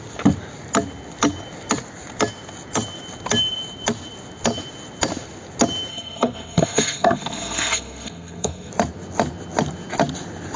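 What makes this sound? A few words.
hatchet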